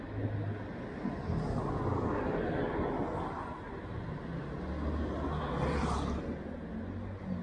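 Street traffic: motor vehicles passing close by, the rumble swelling twice, with a short sharp hiss about five and a half seconds in.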